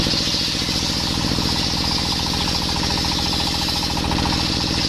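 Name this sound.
table saw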